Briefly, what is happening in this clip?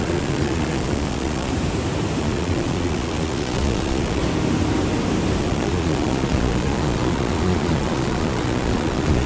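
Fast mountain stream rushing and tumbling over boulders in whitewater cascades, a loud steady rush of water.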